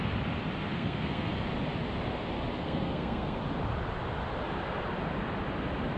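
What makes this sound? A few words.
ocean waves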